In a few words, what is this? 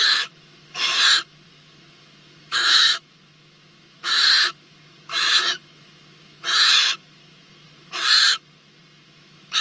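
barn owl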